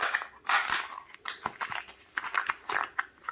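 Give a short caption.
Hard plastic surprise-egg capsule being twisted and pulled open by hand, giving many sharp plastic clicks and snaps.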